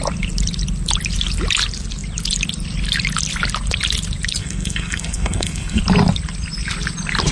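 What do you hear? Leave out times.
Fish thrashing and splashing in a shallow, muddy trickle of water left in a drained pond: a run of many quick small splashes over the trickling water.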